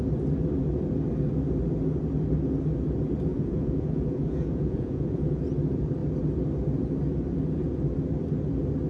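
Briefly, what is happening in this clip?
Steady cabin noise inside an Airbus A321-231 in flight: a low, even rumble and hum from its IAE V2500 turbofan engines and the airflow over the fuselage. A few faint ticks are heard now and then.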